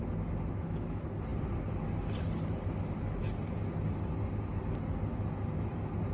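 A lemon half squeezed by hand through a metal strainer, giving a few faint squishes and drips about three times, over a steady low hum.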